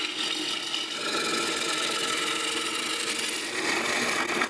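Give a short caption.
Black walnut bowl turning on a wood lathe. A gouge cuts the wood with a steady loud scraping hiss.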